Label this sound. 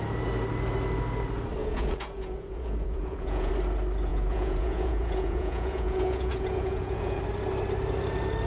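tractor engine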